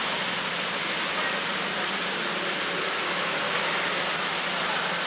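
Steady noise of cars idling and moving slowly: an even hiss with a faint low hum and no revving.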